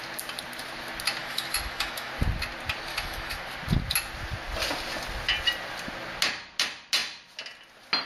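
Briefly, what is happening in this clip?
Hammer blows on the steering knuckle of a Jeep Grand Cherokee ZJ's front Dana 30 axle: irregular sharp strikes.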